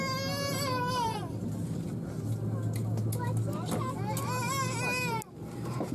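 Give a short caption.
Airliner cabin during boarding: a steady low hum and passenger murmur.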